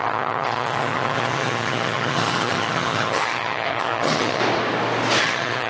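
Ice hockey play in an indoor rink: skates scraping the ice and sharp clacks of sticks and puck, a few seconds apart, over a murmur of voices and a steady low hum.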